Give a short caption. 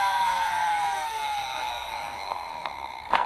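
Small electric motor and gears of a toy police car whining.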